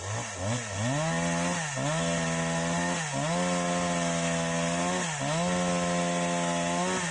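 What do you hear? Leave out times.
Husqvarna 365 Special two-stroke chainsaw ripping lengthwise through a teak log at full throttle.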